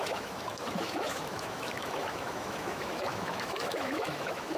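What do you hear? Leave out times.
Lakeside water sounds: a steady rush of water with lapping and small splashes and gurgles scattered through it.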